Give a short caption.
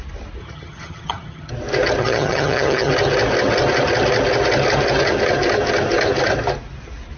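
Domestic electric sewing machine stitching a 1/4-inch seam in three runs of rapid needle strokes.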